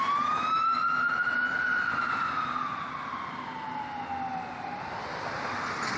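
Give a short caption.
Aerial ladder fire truck responding.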